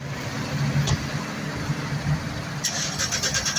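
Car engine running close by amid road traffic, a steady low hum, with a single sharp click about half a second in.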